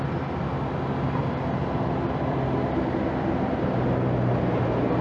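Heavy diesel engine of the machine lifting a bridge span, running steadily under load with a low hum that slowly grows louder.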